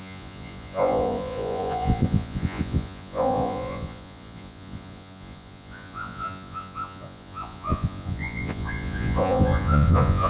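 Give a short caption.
A pack of beagles baying on a rabbit's scent trail.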